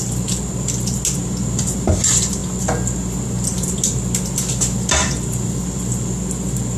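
Soft clatter and scraping of a wooden spoon scooping filling out of a frying pan, a few light taps and one sharp knock about five seconds in, over a steady low hum.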